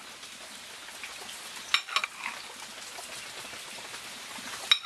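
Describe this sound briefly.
A steel cleaver cutting a broccoli omelette on a ceramic plate.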